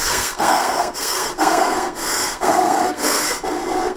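A man breathing out in short puffs through pursed lips, about two a second in a steady rhythm.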